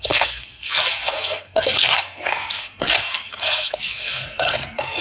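A spoon tossing shredded green mango salad in a stainless steel bowl: repeated wet swishes, with several sharp clinks of the spoon against the metal bowl.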